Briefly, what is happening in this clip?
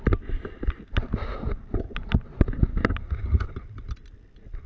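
Close handling noise on a body-worn camera: rubbing and knocks against rope and gear, many sharp clicks over a constant low rumble.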